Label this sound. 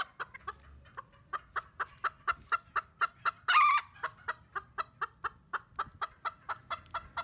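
chicken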